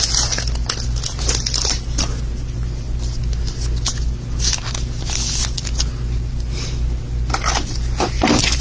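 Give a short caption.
Soft crinkling and rustling of thin clear plastic as a baseball card is handled and slid into a plastic card sleeve.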